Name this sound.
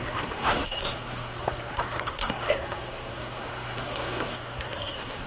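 hand tools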